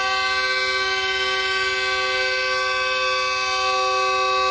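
Pakistan Railways GEU40 diesel locomotive's horn sounding one long, steady blast of several tones together, starting suddenly. It is the train's departure signal.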